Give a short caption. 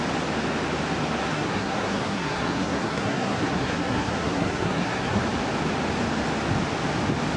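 Steady low rumble and hiss of a KiHa 40-series diesel railcar idling.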